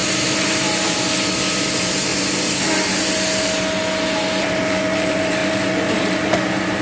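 Cylindrical grinding machine running: a steady motor hum under a strong hiss from the grinding wheel working a metal workpiece flooded with coolant. About halfway through, the hiss falls away, leaving the machine's steady hum.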